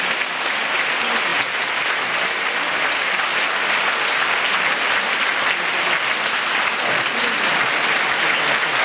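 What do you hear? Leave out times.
Large theatre audience applauding steadily, many hands clapping at once without a break.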